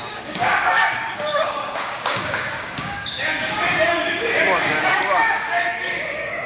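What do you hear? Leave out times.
A basketball dribbled on a hardwood gym floor, its bounces echoing in the hall.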